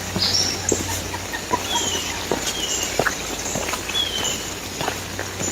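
Footsteps crunching along a dirt and gravel forest trail at a steady walking pace, about two steps a second. A bird calls several times in between with short, high chirps that fall in pitch.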